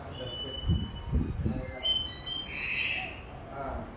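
Bird calls: a few high whistled notes in the first second, a burst of high chirps about two seconds in, then a louder, harsher squawk about three seconds in. A short spoken "à" comes in between.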